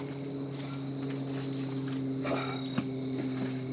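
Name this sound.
camp shower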